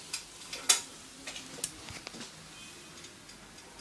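Straight razor scraping stubble off a foam-lathered neck in short strokes: a few quick, crisp scrapes, the loudest about a second in, the rest coming close together over the next second and a half.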